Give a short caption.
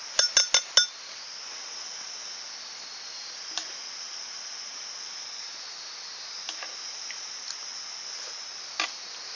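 Scattered clinks and knocks of cooking work.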